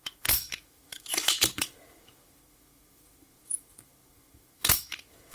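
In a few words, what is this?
desoldering pump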